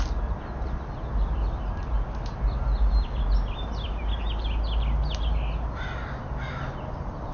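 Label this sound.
crow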